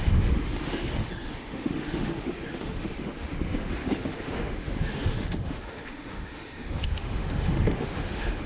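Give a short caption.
Wind buffeting the microphone, over the tyre roll and rattle of an electric mountain bike riding a rocky trail, with a few louder knocks as it goes over stones.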